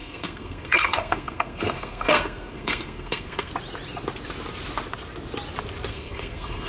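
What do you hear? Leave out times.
Fresh lettuce leaves being handled and laid on a metal tray, giving crisp rustling with irregular light clicks and taps.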